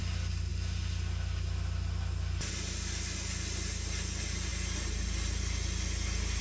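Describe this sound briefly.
Plasma cutter hissing as it cuts through the sheet-metal floor pan of a truck cab.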